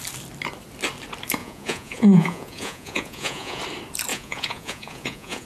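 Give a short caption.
Close-up bite into a flaky puff pastry soaked in maple syrup with pecans.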